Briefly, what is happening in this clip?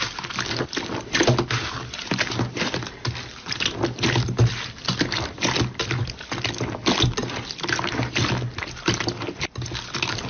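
Slime being squeezed and kneaded by hand in a bowl, making dense wet clicking and popping.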